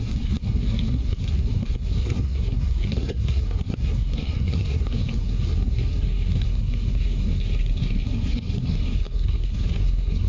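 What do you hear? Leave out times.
Inflatable hovercraft's engine and caged propeller running steadily at cruising speed, a loud, even drone.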